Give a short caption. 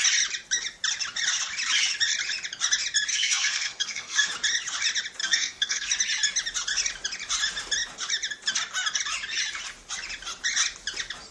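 Cockatiels calling and chattering without a break: many overlapping chirps, whistles and squawks.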